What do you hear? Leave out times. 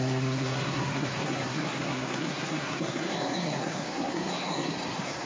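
Water pouring over a low stone weir into a shallow river pool: a steady rushing splash.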